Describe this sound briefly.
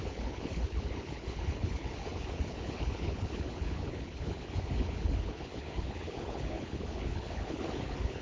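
Caltrain gallery cab car running at speed on a diesel-hauled push-pull train, heard from inside the leading cab: a steady low rumble of wheels on rail with running noise and no breaks.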